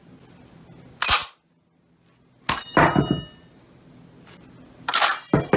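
Metal clicks and clinks from a Carcano rifle's bolt action and its steel en-bloc clip falling free. There is a single sharp click, then a pair of clicks with brief high ringing, then another ringing pair near the end.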